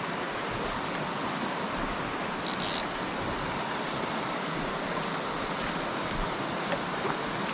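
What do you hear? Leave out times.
Shallow mountain creek running over rocks: a steady rush of flowing water, with a few faint brief sounds standing out now and then.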